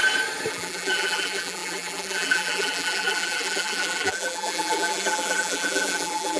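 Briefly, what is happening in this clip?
A few short knocks and scratches.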